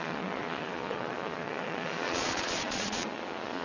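Steady rushing wind noise, with a louder, brighter hiss that comes in brief bursts from about two and a half to three seconds in.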